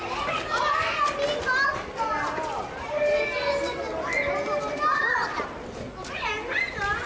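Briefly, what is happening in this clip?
Many children's voices calling and shouting over one another, high-pitched, with no clear words.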